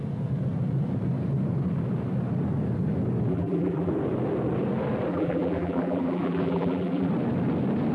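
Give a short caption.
Twin Rolls-Royce RB199 jet engines of the British Aerospace EAP running at full power with afterburners lit on takeoff, a loud, steady jet noise.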